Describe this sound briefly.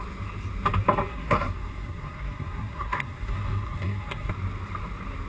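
Sport-fishing boat under way at sea.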